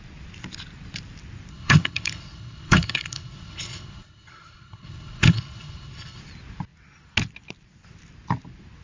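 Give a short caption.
Kitchen knife knocking on a wooden cutting board as garlic cloves are crushed and peeled: about six sharp knocks at irregular intervals.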